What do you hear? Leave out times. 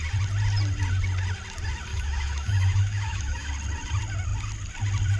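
Spinning fishing reel being cranked to retrieve the line, heard under an uneven low rumble of wind on the microphone.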